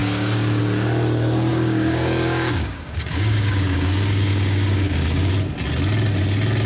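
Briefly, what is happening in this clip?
Lifted mega truck's big engine revving hard under load as it churns through deep mud, the pitch climbing and falling with the throttle.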